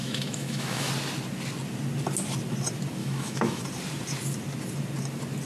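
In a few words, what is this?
cookie cutter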